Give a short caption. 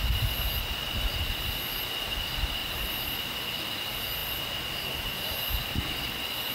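Night-time chorus of crickets, a steady high-pitched trilling.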